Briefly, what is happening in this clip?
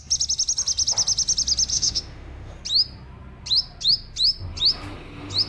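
Purple sunbird singing: high, fast trills alternate with runs of sharp rising chirps, ending in a long run of quick short notes.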